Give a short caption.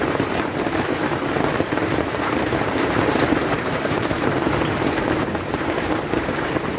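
Steady rain falling on a plastic tarp roof and wet ground.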